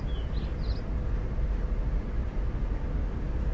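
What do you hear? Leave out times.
Steady outdoor rumble, like wind on the microphone, with three brief clusters of high bird chirps.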